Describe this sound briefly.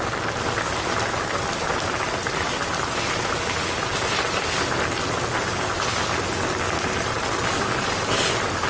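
Prawn curry simmering in a pan: a steady bubbling crackle.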